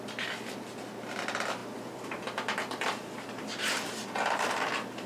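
Pages of a paperback picture book being turned and handled: a series of short, soft paper rustles and flicks.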